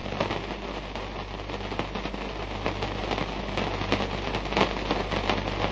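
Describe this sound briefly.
Crackle and hiss from a worn old film soundtrack, dense random clicks over a steady low mains hum, slowly growing louder.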